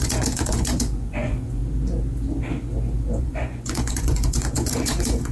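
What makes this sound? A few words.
keyboard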